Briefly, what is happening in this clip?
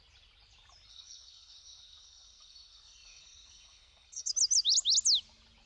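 Chestnut-sided warbler singing.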